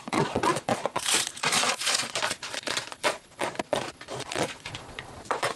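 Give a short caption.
Close-up clicks, taps and knocks of hard plastic storage bins and containers being handled and set down, with stretches of crinkling from packaging.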